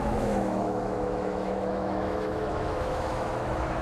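A passing motor vehicle's engine: a steady pitched hum whose pitch drops slightly near the start and then holds.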